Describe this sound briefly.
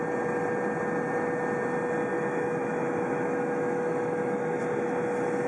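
Agusta A109 twin-turbine helicopter heard from inside the cockpit during lift-off and climb: a steady drone of engines and rotor with a constant whine over it.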